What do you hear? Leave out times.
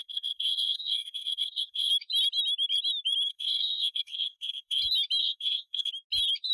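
A noisy flock of white-headed munias chirping.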